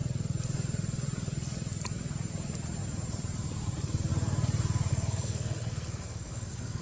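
A motor engine running steadily, a low even rumble, with a thin, steady high-pitched tone above it.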